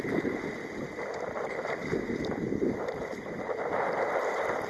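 Wind buffeting a deck-level microphone over rough, breaking sea water rushing and splashing around a sea kayak, in gusty surges.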